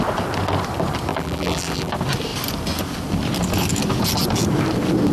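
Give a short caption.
Irregular clicks and metal clinks of a hand tool fastening the top mounting screw of an E53 BMW X5 door mirror.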